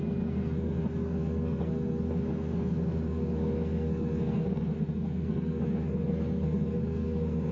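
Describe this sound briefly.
Outboard motor on a flats skiff running steadily at cruising speed, a constant loud drone with a slight shift in pitch a couple of times.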